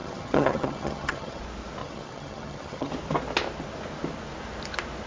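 Scattered knocks and taps over a steady hiss: chinchillas hopping about on a tile floor and bumping against plastic exercise wheels. The loudest knock comes just under half a second in.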